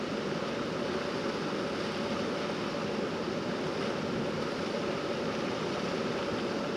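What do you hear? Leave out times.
Fast, turbulent river water rushing steadily over rocks and rapids.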